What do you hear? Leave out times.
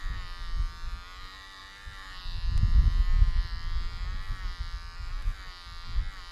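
Electric hair clippers buzzing steadily as they cut short hair, the pitch wavering slightly, with several louder bursts of low rumble along the way.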